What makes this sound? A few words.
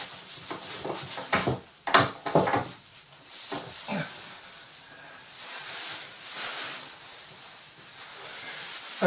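wood joint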